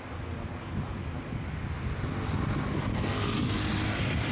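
Street traffic: a motor vehicle running with a steady low hum, growing louder over the second half as tyre hiss rises.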